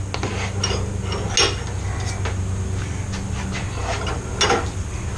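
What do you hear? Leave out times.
Bench vise being tightened by its screw handle: light metal clicks and knocks.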